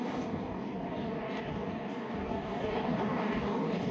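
Steady jet engine noise from an F-22 Raptor's twin Pratt & Whitney F119 turbofans as the fighter maneuvers overhead.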